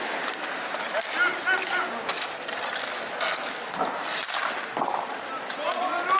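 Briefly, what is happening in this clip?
Inline skate wheels rolling and scraping on a hard rink surface, with frequent sharp clacks of hockey sticks against the puck and each other. Players' voices call out now and then.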